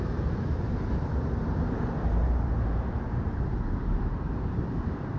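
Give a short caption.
City street ambience: a steady wash of traffic noise.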